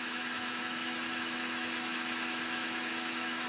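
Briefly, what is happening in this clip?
Metal lathe taking a facing cut across a cast iron slug with a carbide insert at a slow feed of about 3.3 thousandths per revolution. It runs steadily: an even hum with a hiss over it.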